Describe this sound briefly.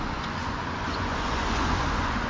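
Street traffic going by close at hand: cars pass one after another, their tyre noise swelling and fading several times over a steady low rumble.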